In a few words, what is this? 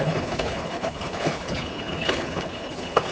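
train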